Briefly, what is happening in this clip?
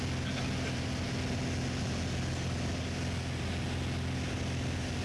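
Piper PA-28 Arrow's engine and propeller heard from inside the cabin in flight: a loud, steady drone with a strong low hum.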